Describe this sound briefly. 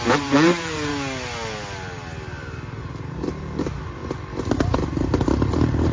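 1999 Yamaha YZ250 single-cylinder two-stroke with an FMF exhaust pipe.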